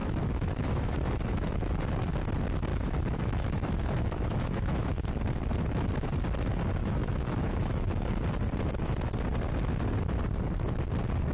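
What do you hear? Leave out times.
Steady, loud wind rush and low road rumble on a microphone mounted outside a car at highway speed.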